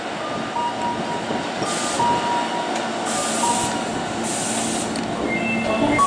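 Hankyu Kyoto Line electric train running on the track, heard from on board: a steady rumble of wheels and motors with a thin tone coming and going. A few short high hisses are heard along the way.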